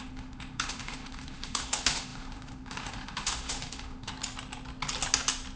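Typing on a computer keyboard: a run of quick, irregular keystrokes, with a steady low hum underneath.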